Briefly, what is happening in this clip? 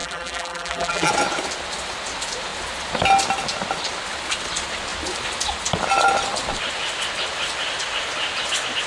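Steady rain falling on surfaces.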